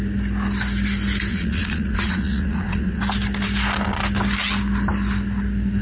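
Pages of a picture book being turned by hand: paper rustling and sliding, with the sharpest crinkles about four seconds in, over a steady low hum.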